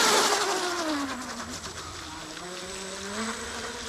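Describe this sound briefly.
Twin TP 2030 3,750 kV motors of a mini RC catamaran speedboat, spinning 3-blade props, whining over the water.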